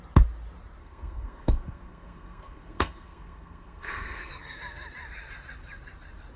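Three sharp taps about a second and a quarter apart over quiet room tone, then a faint hiss from about three and a half seconds in.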